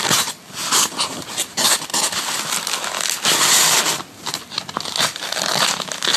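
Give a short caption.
Styrofoam packing insert being broken and pulled apart by hand: irregular crunching, tearing and crackling.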